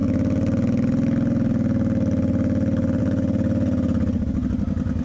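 Quad (ATV) engine running under way at steady revs, rising a little about half a second in and easing back near the end.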